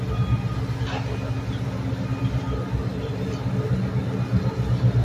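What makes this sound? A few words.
boat engine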